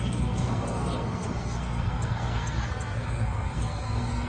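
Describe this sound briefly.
Micro RC J-3 Cub plane's small electric motor and propeller buzzing in flight over a low rumble of wind.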